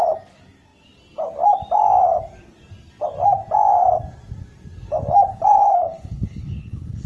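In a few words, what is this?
dove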